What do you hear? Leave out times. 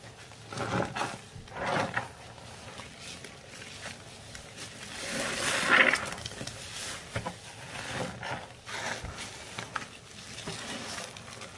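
Gloved hands squishing and smearing wet, foamy paste, with bubbles crackling. The squishes come in irregular pushes.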